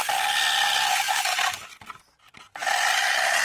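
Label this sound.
file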